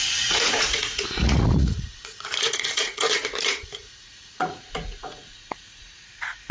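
Handling noises around a plastic toilet cistern: a faint water hiss tapering off at the start, a heavy thump about one and a half seconds in, then a quick run of sharp plastic clicks and knocks and a few scattered single clicks.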